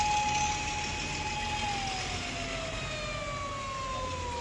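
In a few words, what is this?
siren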